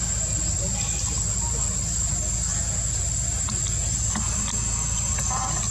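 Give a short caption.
Steady high-pitched drone of insects, with scattered faint short chirps and a low rumble underneath.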